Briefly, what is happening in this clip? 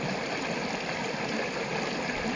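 Shallow, clear stream flowing over stones and pebbles: a steady rippling water sound.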